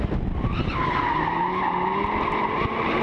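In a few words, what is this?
car engine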